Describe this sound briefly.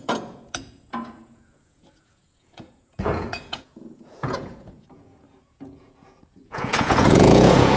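Lumber boards handled and dropped in a run of sharp wooden clacks and knocks.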